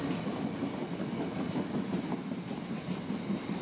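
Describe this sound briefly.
A long string of freight tank wagons rolling past at steady speed. The wheels keep up an even rumble on the rails, with frequent short clicks throughout.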